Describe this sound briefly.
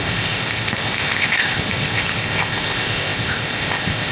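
Cat eating dry kibble: faint, scattered crunches over near silence.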